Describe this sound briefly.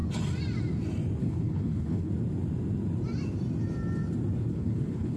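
Steady jet airliner cabin drone, a deep even rumble of engines and airflow heard from a window seat during descent.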